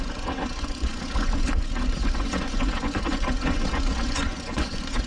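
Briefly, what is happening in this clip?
Mountain bike being ridden fast down a rough, rocky downhill trail: continuous irregular rattling and clattering of the frame, chain and suspension over rocks and roots, over a steady low rumble.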